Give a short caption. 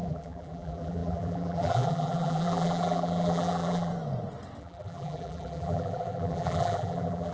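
A mud truck's engine revving hard again and again.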